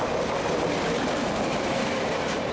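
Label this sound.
train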